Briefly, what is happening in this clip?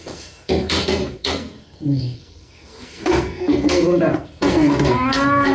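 Metal inner pot of an electric rice cooker being set down into its heating base: a few clunks and knocks, among voices.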